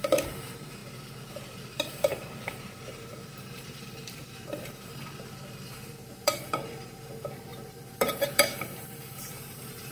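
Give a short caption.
Salad being tossed in a glass bowl with a utensil: scattered knocks and clinks of the utensil against the glass.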